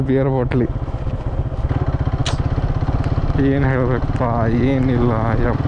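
Motorcycle engine running steadily under way on a rough dirt track. A person's voice rises over it in the first second and again from about three and a half seconds on.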